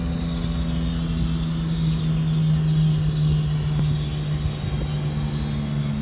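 Car's engine and road noise heard from inside the cabin while driving: a steady hum under an even rush.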